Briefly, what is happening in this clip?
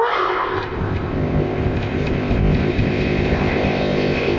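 Diesel freight locomotive sounding its horn in three quick blasts.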